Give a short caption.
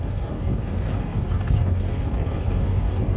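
Steady low rumble of a truck's engine and road noise heard inside the cab while cruising at highway speed.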